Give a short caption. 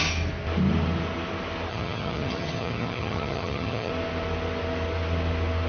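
Indoor room tone.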